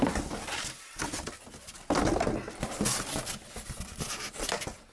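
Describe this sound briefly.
A cardboard box being handled by hand: a few sharp knocks and taps, with scraping and rustling between.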